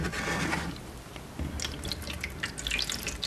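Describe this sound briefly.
Three sharp knocks as the metal cake pan of batter is handled.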